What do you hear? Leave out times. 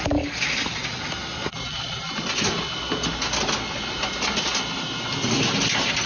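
Reverse vending machine taking in plastic bottles one after another.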